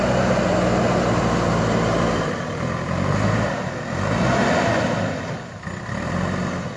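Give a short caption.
JCB backhoe loader's diesel engine running steadily at working speed.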